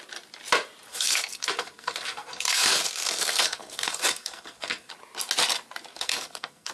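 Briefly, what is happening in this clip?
Clear plastic blister packaging crinkling and crackling as it is pried off its cardboard backing, with irregular clicks and rustles throughout.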